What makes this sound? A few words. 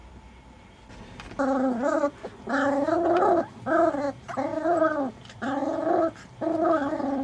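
puppy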